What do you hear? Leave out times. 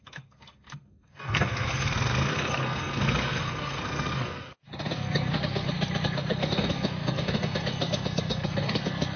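Vintage Vespa scooter's two-stroke engine being kick-started: a few faint knocks.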